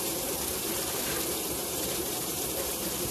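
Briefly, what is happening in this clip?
Water pouring steadily from the fill spout into the tub of a 1960 AMC Kelvinator W70M top-loading washer as it fills for the wash.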